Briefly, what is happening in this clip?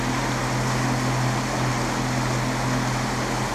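Motorboat engine running steadily at cruising speed, an even low hum, with wind and water rushing past the hull.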